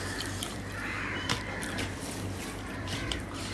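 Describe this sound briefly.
Fingers squishing and kneading rice into mashed potato and coriander-leaf paste on a steel plate, with many small wet clicks, over a steady low hum.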